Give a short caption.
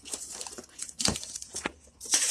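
Plastic packaging being handled and unwrapped: long stretches of rustling and crinkling, with a few sharp clicks.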